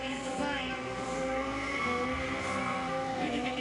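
Sport quad's engine held at high revs, a steady, slightly wavering drone, with its tyres skidding on the asphalt as it slides through a stunt.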